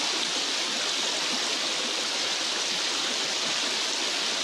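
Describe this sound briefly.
Shallow river current rushing and churning over rocks.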